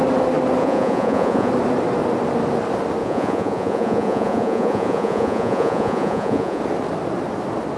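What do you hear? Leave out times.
Sport motorcycle engine cruising at a steady road speed, with wind rushing over the microphone.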